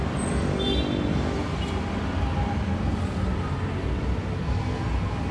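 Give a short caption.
Steady street traffic noise from passing cars and motorbikes, with occasional voices of passersby mixed in.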